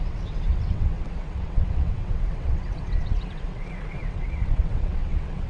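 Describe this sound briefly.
A sailing yacht's inboard engine running steadily at low revs, with wind buffeting the microphone.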